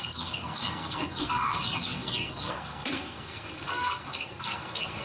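Chickens clucking among a steady run of short, high, falling chirps from small birds, several a second. One sharp click comes about three seconds in.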